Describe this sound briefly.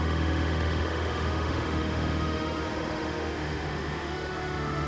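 Yamaha ATV engine running while riding.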